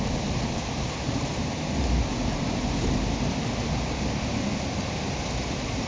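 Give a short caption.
Approaching thunderstorm: a steady rushing noise.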